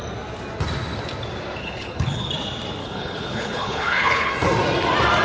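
Volleyball struck twice in a large, echoing sports hall, about a half and one and a half seconds in. Shouts from players and crowd then build, and a referee's whistle blows near the end.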